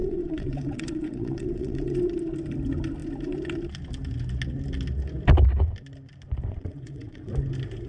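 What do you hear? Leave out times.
Underwater noise picked up by a submerged camera: a low drone that wavers slowly up and down in pitch, with scattered faint clicks.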